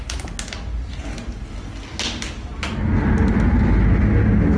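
Masking tape and a paper stencil being peeled off a painted metal tank: short tearing and crinkling rustles, with one louder rip a little after two seconds. A steady low hum comes in about three seconds in.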